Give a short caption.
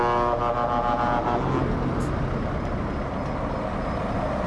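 Air horns on passing lorries sounding several times.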